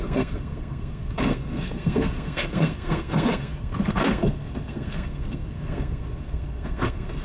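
Cardboard shipping box being handled and opened by hand: a scatter of short rustles, scrapes and light knocks of cardboard and packing.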